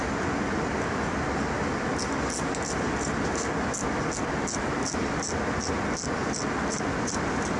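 Steady rushing noise of an airliner cabin. From about two seconds in, a regular run of short, high ticks comes about three times a second, with one sharper click among the first of them.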